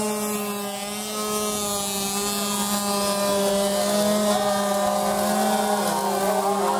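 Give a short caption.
Tuned scooter engine held at high revs during a burnout, its rear tyre spinning on the tarmac.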